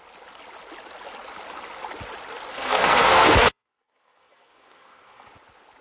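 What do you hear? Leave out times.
Running, splashing water from a pool's rock waterfall and bubbler.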